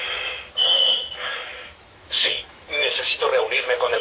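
A Buzz Lightyear talking toy's communicator playing its radio effect through its small speaker: two bursts of static with a high whistle, a short crackle, then a tinny radio-style voice starting about three seconds in.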